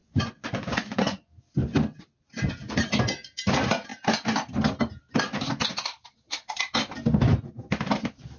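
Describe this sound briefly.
Dishes and cutlery clinking and clattering in irregular bursts with short pauses, as crockery is handled and packed away.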